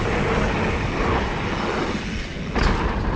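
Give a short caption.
Mountain bike descending a dirt flow trail at speed: steady wind rush over the microphone and tyre noise on packed dirt, broken by frequent rattles and knocks of the bike over bumps.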